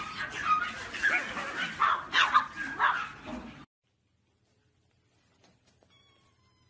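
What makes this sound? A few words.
puppies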